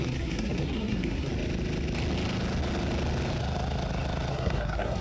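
A small engine idling steadily, with the hiss of water jets spraying.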